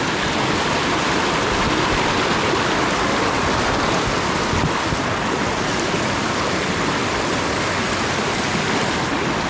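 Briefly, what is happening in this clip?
River water rushing steadily over rocks in a shallow, white-water riffle.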